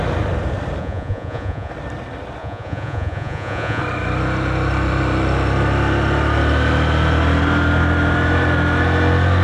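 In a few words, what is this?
motorcycle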